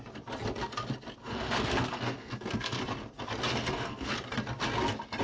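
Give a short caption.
Hard 3D-printed plastic parts clattering, knocking and scraping against each other and the cardboard as a hand rummages through a box full of them.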